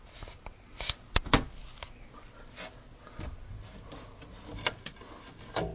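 Irregular sharp clicks and knocks, about a dozen, loudest about one and a half seconds in.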